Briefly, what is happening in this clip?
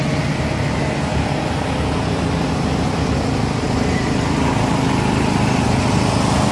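Decorated golf carts and small parade vehicles driving slowly past, their small engines giving a steady low hum.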